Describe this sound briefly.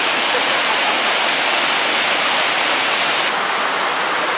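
Fukuroda Falls, a large tiered waterfall, pouring down a rock face in a steady rushing roar of falling water.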